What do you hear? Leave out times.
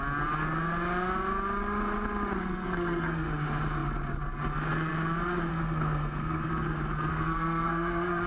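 Racing kart's single-cylinder two-stroke engine heard onboard at race pace. Its pitch drops sharply each time the kart brakes into a corner and climbs smoothly back up out of it.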